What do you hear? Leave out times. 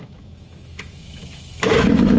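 1972 Johnson 9.5 hp two-stroke outboard being started in a test tank.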